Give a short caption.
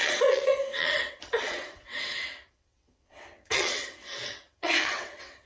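Two women's laughter breaking up into gasps and breathy sighs as it dies down, with a few last scattered breaths.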